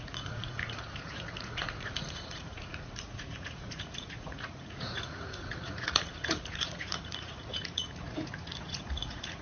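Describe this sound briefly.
Two cats eating dry kibble from bowls: faint, irregular crunching and chewing.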